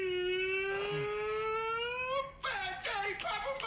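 A rubber balloon squealing as air is let out through its stretched neck: one long tone that dips and then rises in pitch, stopping after about two and a half seconds. An excited, whining voice follows near the end.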